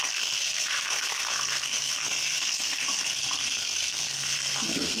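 Gram-flour-battered chicken pieces deep-frying in hot oil in a karahi: a steady sizzle with a fine crackle.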